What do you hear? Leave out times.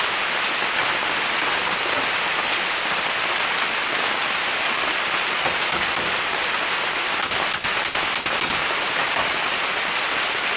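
Steady hiss.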